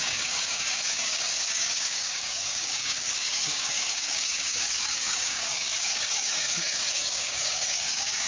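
Car-wash foam sprayer hissing steadily as it coats a person in foam.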